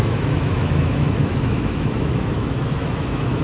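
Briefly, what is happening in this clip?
City street traffic: cars and motorbikes passing on a multi-lane road, the rumble rising and falling as each goes by, with indistinct voices of passers-by.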